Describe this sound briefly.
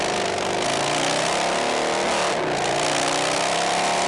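Harley-Davidson Road Glide Special's Milwaukee-Eight V-twin running on the road.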